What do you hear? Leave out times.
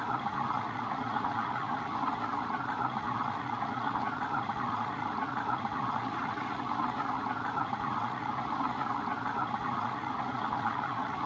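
Steady rush of moving water in a fish tank, with a low steady hum beneath it.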